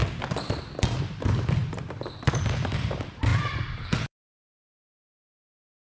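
Volleyballs being hit by hand and bouncing on a gym floor: many irregular smacks and bounces overlapping in a large gym. The sound cuts off suddenly about three and a half seconds in.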